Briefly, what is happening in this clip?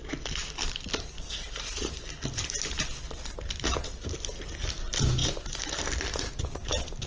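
Plastic shrink-wrap being slit with a utility knife and peeled off a hard plastic case: crinkling and tearing of the film.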